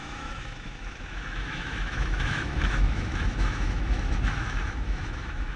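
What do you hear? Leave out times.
Road vehicle driving.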